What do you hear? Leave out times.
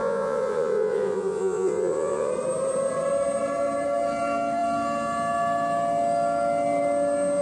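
Air-raid-style warning siren wailing, sounding the alert for a fighter scramble.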